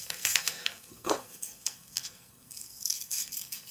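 Packaging being handled: a string of short rustles and light clicks, with a quieter moment a little past the middle.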